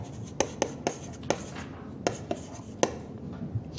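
Yellow chalk on a green chalkboard as characters are written: faint, sharp taps and short scrapes, about ten at irregular intervals.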